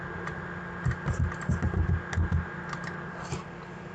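Computer keyboard keystrokes: a single click, then a quick run of about eight keystrokes lasting a second and a half.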